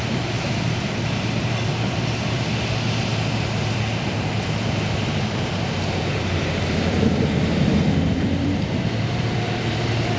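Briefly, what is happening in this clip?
Caterpillar 972H wheel loader's diesel engine running while it works.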